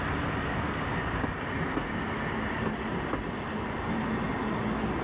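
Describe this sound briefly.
Train wagons' wheels clicking over rail joints as the carriages roll past close by. The clicks come faster as the train picks up speed leaving the station.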